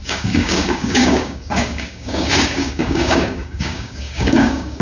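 Handling noise from an air fryer's cardboard box and packaging: scattered knocks and rustles, several over a few seconds.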